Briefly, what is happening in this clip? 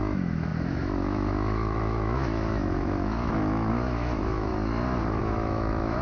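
Motocross dirt bike engine racing around the track, revving up and falling back again and again as the throttle opens and closes.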